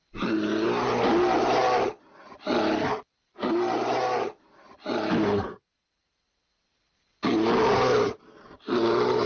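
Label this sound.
bear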